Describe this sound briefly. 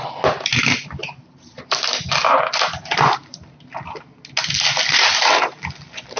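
A hockey trading-card box and its packaging being torn and crinkled open, in repeated crackling bursts with short pauses.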